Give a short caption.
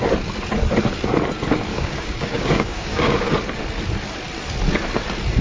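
Mountain bike being ridden over rough trail: an uneven rumble and rattle with frequent sharp knocks, and wind buffeting the microphone.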